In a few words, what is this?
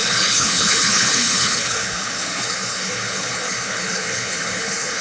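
toilet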